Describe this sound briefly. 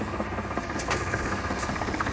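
Linde H30 forklift engine idling with an even, knocking pulse.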